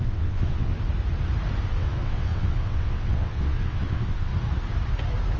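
Wind buffeting a bike-mounted GoPro's microphone while cycling, a steady low rumble.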